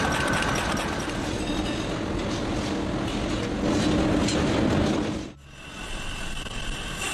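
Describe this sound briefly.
Wood-cutting machinery for match splints running steadily, with a loud mechanical clatter.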